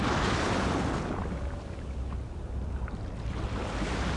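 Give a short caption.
Small waves breaking and washing up a sandy beach in three surges of hiss.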